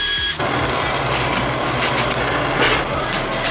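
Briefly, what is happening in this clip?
Power drill boring holes through the rubber of a snowmobile track lug to take tie-wrap stitches.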